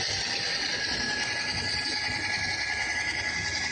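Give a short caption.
Bachmann SD9 model locomotive's DCC sound decoder playing a diesel engine sound through its small speaker as the train runs along the track.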